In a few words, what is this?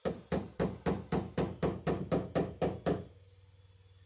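hammer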